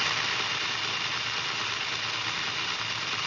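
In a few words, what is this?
electric motor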